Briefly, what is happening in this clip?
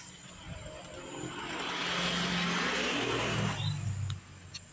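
A motor vehicle passes by.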